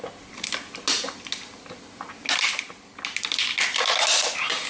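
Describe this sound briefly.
Spoon clinking and scraping against a bowl while soup is eaten, in scattered irregular clinks.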